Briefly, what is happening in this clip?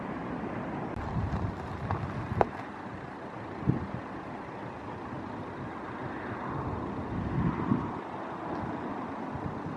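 Wind buffeting the microphone outdoors: a steady, gusting rumble of noise.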